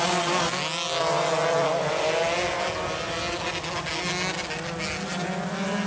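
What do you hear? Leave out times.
A pack of 125-class outlaw karts racing on a dirt oval, several small engines revving up and down together in a shifting, overlapping drone.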